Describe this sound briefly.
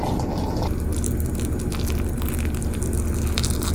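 Hot water poured from a gooseneck kettle into a glass measuring cup of dried shiitake mushrooms: a faint soft pour with scattered small crackles and ticks, over a low steady hum.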